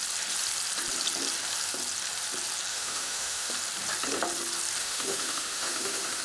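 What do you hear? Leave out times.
Oil sizzling steadily in a pan as chopped garlic, ginger, coriander stems and spring onion are stir-fried, with a wooden spatula repeatedly scraping and stirring through them against the pan.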